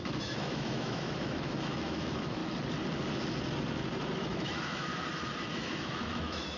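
Lo-fi grindcore noise from a rehearsal tape: a loud, continuous wall of distorted guitar, blasting drums and growled vocals blurred into a single roar.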